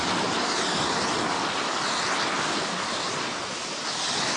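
Small sea waves breaking and washing up a beach, with wind on the microphone. The wash swells about a second in and again near the end.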